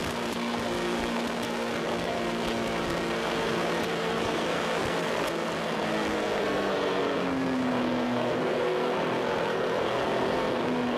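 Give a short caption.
Triumph Tiger 1200's inline three-cylinder engine under hard acceleration.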